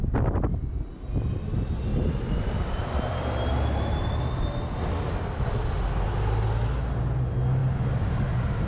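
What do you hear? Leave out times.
Car driving on city streets: engine running as a steady low hum under tyre and road noise.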